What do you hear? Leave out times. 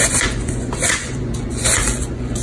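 Kitchen knife slicing peeled Granny Smith apple on a plastic cutting board.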